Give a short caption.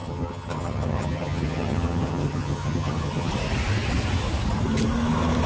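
A car approaching and passing close by.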